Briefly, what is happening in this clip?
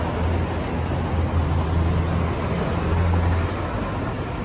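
Road traffic at a city intersection: cars passing, a steady low rumble of engines and tyres.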